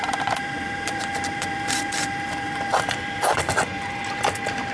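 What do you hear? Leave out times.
Small metal parts clinking and knocking against each other and the workbench as they are handled, in scattered clusters of sharp clicks, over a steady high electrical hum.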